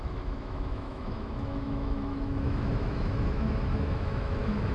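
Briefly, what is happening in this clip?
Wind rushing over the microphone of a camera riding along on a bicycle.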